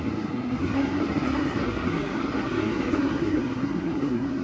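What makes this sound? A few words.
truck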